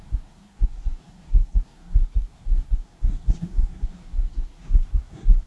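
A heartbeat picked up through the chest-mounted camera: soft, low double thumps at a steady rhythm, about one and a half beats a second. There are faint brief rustles about three and a half and five and a half seconds in.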